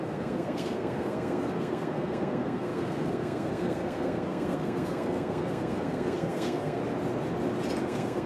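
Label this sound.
welding arc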